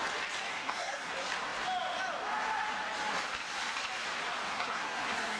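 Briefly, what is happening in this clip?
Ice hockey game sounds in an indoor rink: skates scraping the ice and sticks and puck clacking.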